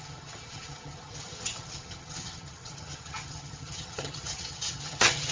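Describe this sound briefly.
Bubble wrap and plastic packaging crinkling and scratching as scissors cut and pick at a tightly wrapped parcel.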